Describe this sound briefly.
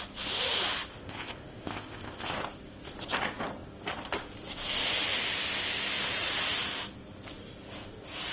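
Cricut EasyPress heat press slid back and forth over a Teflon sheet on a sweatshirt, pressing iron-on heat transfer vinyl down.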